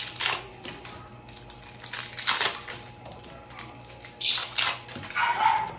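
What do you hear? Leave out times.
Wrappers of Bis chocolate wafers crinkling as they are peeled open by hand.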